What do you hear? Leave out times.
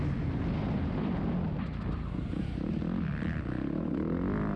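Yamaha 250 motocross bike's engine, heard close up from an onboard camera, revving hard and dropping back again and again as it races around the dirt track.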